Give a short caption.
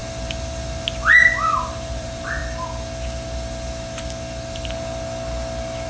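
Steady electrical hum.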